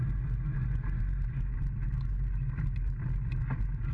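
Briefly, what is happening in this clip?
Steady low rumble of a handlebar-mounted camera riding along a park path: tyre noise and wind on the microphone.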